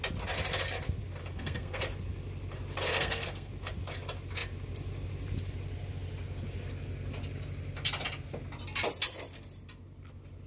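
Vehicle engine idling steadily, with several short metallic rattles and clanks as parts are handled; the engine sound drops away near the end.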